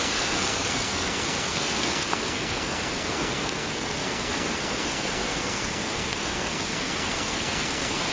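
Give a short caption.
The Athabasca River's whitewater rushing through a rock gorge.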